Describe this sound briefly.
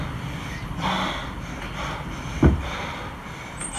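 Birds chirping in short bursts over the rhythm of a 24 kg kettlebell one-arm long cycle.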